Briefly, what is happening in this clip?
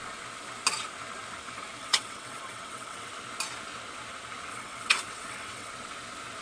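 Chicken and vegetable strips sizzling steadily in a metal wok, with a metal spatula knocking and scraping against the pan several times.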